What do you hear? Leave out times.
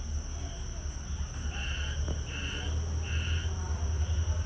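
Evening insect chorus: a steady high-pitched drone.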